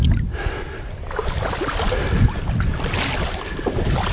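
Shallow pond water splashing and sloshing irregularly as bare hands plunge in and grope through the muddy bottom, grabbing for a tench.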